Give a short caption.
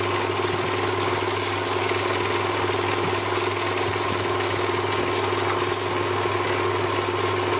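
Small electric lathe running with a steady, unchanging motor hum while threads are hand-chased into the spinning ebonite pen blank.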